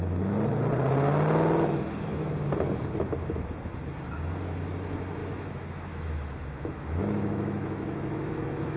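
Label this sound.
car engine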